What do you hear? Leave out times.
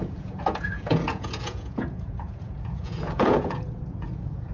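A handful of knocks and clunks.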